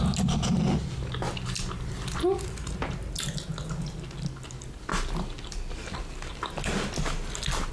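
Two people chewing and biting sushi and poke bowl food: wet mouth smacks and short clicks scattered irregularly through.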